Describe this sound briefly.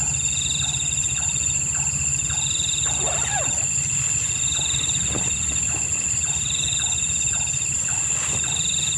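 Night chorus of insects and frogs.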